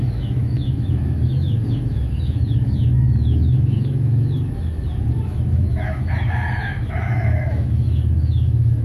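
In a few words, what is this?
rooster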